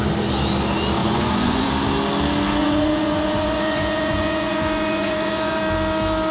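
Table-mounted router spinning a 3/8-inch rabbeting bit, running at a steady whine with a cutting hiss as it routs a shallow rabbet along the inside edge of a wooden ring.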